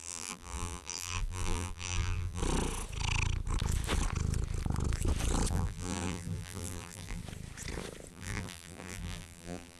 Sound effects > Animals
Perran - Happy resting cat sounds
Subject : Perran, a middle aged chonky female cat. Happy resting sounds. Date YMD : 2025 November 13th at 03h30 Location : Albi 81000 Tarn Occitanie France. Hardware : Dji Mic 3 as mic and recorder. Weather : Processing : Trimmed and normalised in Audacity.